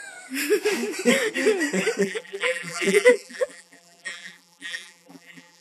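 A person laughing in a quick run of high-pitched, wavering laughs for about three seconds, followed by two short breathy bursts near the end.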